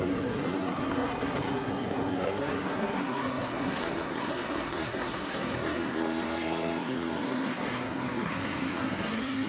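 Several racing karts with Harbor Freight Predator 212 single-cylinder four-stroke engines running at high revs, their overlapping engine notes rising and falling in pitch as the karts go by.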